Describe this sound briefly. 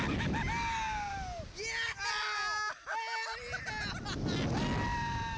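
Two riders screaming and laughing mid-flight on a Slingshot reverse-bungee ride, with wind buffeting the ride-mounted microphone.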